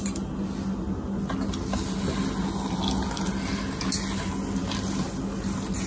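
Spatula stirring thick, pasty rava kesari in a nonstick pot: soft squishing with a few light clicks and scrapes, the first as roasted cashews and raisins drop in at the start. A steady low hum and hiss lie underneath.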